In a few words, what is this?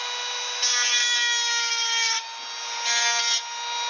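rotary tool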